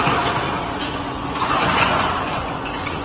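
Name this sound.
packing machine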